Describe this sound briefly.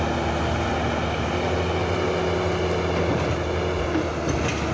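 Steady hum and whine of a Huina remote-control toy excavator's electric motors and gearboxes as it digs sand.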